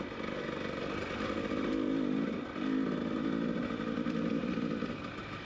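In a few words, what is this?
motorcycle engine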